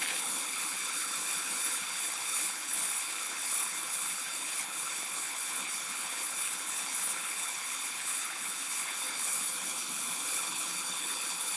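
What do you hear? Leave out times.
Gas torch flame hissing steadily as it heats a steel fitting for hard soldering.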